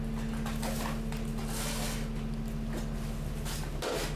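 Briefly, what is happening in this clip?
Hydraulic garbage press running with a steady hum from its power unit while the mixed household waste in the chamber is compacted, crackling and snapping irregularly.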